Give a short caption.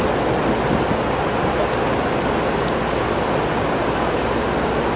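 Steady rushing of wind and water on the deck of a ferry under way, an even noise that holds at one level throughout.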